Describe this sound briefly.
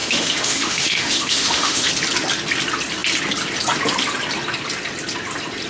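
Water spraying from a hand-held bathing sprayer with a nozzle cover, rinsing a wet Maltese's head and face, with a steady patter of splashes and drips into the tub.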